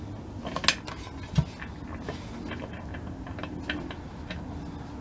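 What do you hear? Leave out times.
Hands handling a painted metal switch panel and its switch parts.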